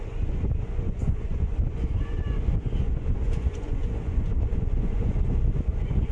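An ICF passenger train running along the track: a steady rumble of wheels on rails with wind buffeting the microphone at the open door. A brief high-pitched tone sounds about two and a half seconds in.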